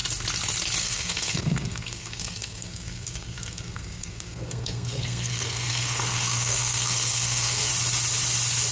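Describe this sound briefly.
Strips of beef bacon sizzling and crackling in their rendered fat in a nonstick sauté pan over medium-high heat.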